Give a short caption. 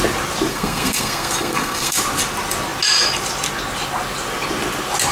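Irregular light clicks and taps over a faint steady hiss.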